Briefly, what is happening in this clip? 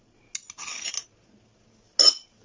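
Pestle pounding ginger in a mortar.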